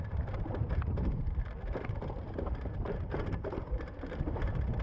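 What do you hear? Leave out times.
Mountain bike tyres rolling over a dirt trail strewn with dry fallen leaves and twigs, a continuous crackling crunch, under a low rumble on the microphone.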